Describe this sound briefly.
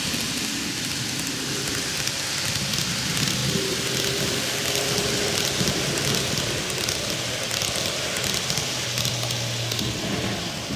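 Ten-car N-gauge model train rolling on curved TOMIX cant track: a steady rushing hiss of metal wheels on the rails and motor whir.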